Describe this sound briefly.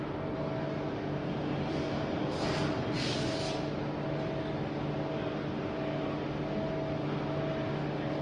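Robotic machining cell running: the steady hum of machinery with a pulsing tone as the Kawasaki CX210 loading robot swings and places workpieces.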